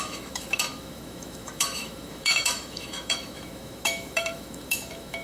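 Chopsticks and a serving bowl clinking against a stainless steel mixing bowl as squid is scraped in for a salad. There are about a dozen irregular sharp clinks, each with a short metallic ring.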